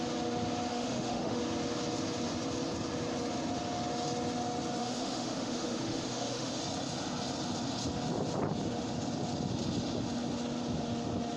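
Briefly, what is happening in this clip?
Claas self-propelled forage harvester running as it cuts standing maize: a steady engine drone with a held whine over it.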